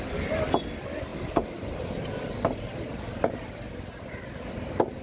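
A heavy curved knife chopping parrotfish into chunks on a wooden block: five sharp strikes, roughly a second apart, over a steady low background rumble.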